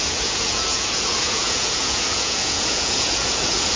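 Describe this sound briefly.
Steady rush of running water and splashing from water slides and pools, an even hiss with no breaks.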